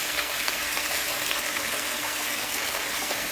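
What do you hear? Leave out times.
Chicken pieces and sliced onions frying in hot ghee in a pan: a steady sizzle with a few faint crackles.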